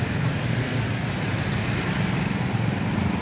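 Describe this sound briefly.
A motor vehicle engine idling with a steady low rumble.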